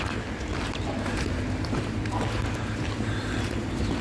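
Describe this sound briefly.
Footsteps on a wet tarmac path, a run of irregular short scuffs and taps over a steady low background rumble.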